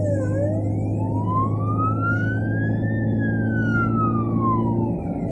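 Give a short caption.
Ambulance siren in wail mode, heard from inside the vehicle.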